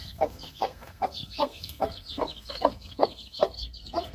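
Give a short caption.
A hen clucking in quick repeated short calls over the constant high-pitched peeping of a brood of chicks.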